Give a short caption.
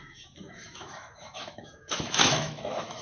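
Cardboard shoebox lid and paper rustling and scraping as the box is opened and the tissue wrapping and a paper invoice inside are handled, in irregular bursts.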